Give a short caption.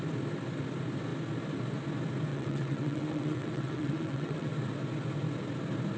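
Steady low mechanical hum, like a kitchen exhaust fan.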